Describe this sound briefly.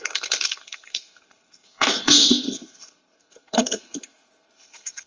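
Cardboard and styrofoam packing being pulled out of a plastic shipping crate: scraping and rustling.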